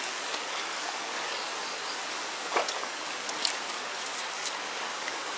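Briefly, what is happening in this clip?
Steady rush of stream water flowing past the bank, with a few faint clicks scattered through it.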